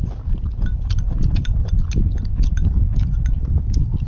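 Close-miked eating: chewing, with many small irregular clicks of mouths and chopsticks on bowls, over a steady low rumble.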